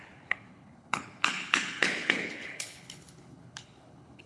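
Hammer striking a chisel driven into glued-down hardwood flooring to chip the pieces out: about nine sharp, ringing taps at an uneven pace, coming quickest in the middle, with a pause before one last tap near the end.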